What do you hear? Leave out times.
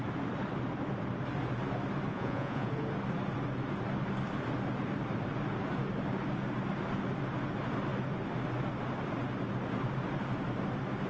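R142 subway train standing in the station with a steady low hum and rumble.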